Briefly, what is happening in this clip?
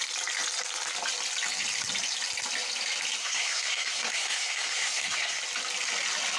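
Marinated fish steaks sizzling in hot oil as they deep-fry in a kadai.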